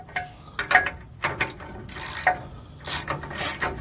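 Hand socket ratchet clicking in short, irregular strokes as the bumper's mounting-bracket bolts are snugged, left only lightly tightened so the bumper can still be shifted straight. The strokes come closer together in the second half, about two a second.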